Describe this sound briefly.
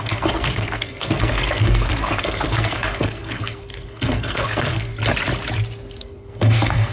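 Water sloshing and splashing in a plastic basin as hands scrub raw pork pieces.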